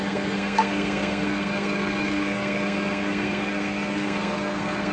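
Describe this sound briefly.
Electric mixer motor running steadily, mixing flour into a milk, yeast and egg dough for cinnamon rolls.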